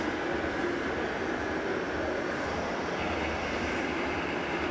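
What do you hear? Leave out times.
Steady, loud exhibition-hall noise from a model fair, with no clear single source.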